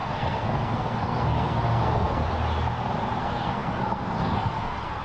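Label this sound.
traffic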